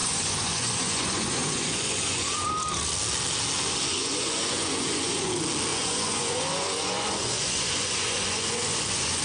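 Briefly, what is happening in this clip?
Several demolition derby cars' engines revving up and down over one another, with the steady din of a grandstand crowd underneath.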